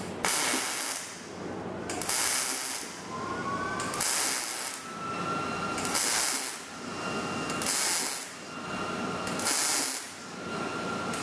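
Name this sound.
welder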